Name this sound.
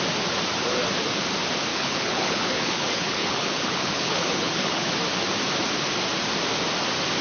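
flowing water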